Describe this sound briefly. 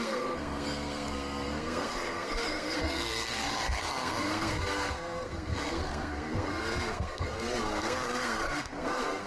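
Dirt bike engine revving hard, its pitch repeatedly rising and falling as the rider races over rough dirt, with scattered knocks and thumps from the bumps. The bike's shifter is stuck in fourth gear, so the revs swing up and down without any gear changes.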